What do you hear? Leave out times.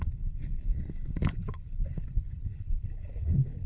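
Muffled underwater sound from a camera held below the water's surface: a low rumble of moving water with gurgles and a few sharp knocks.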